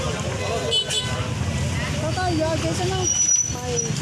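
Street market bustle: people talking over a steady low rumble of passing motor traffic.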